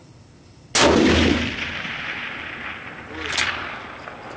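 A Mauser Kar98k bolt-action rifle in 8mm Mauser fires one shot about a second in, its report trailing off in a long echo. A fainter sharp sound follows about two and a half seconds later.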